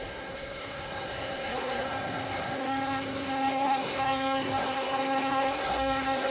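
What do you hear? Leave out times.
Transfer molding press running with a steady hum while the closed mold holds the plastic under heat and pressure to cure.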